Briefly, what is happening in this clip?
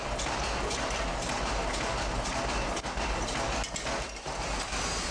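Drill press boring through steel hex nut blanks held in a jig under a stream of coolant: the machine runs steadily while the bit grinds through the metal, with metallic clinking throughout. The sound changes abruptly a few times.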